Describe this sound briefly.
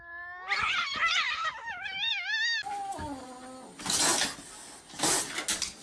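A cat yowling, a long wavering cry that rises and wobbles in pitch, the sort a cat makes when squaring off with another cat.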